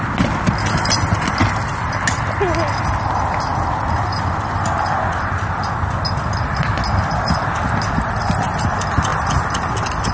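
Hoofbeats of a saddled horse moving around a dirt pen: soft, irregular thuds and clicks over a steady background noise.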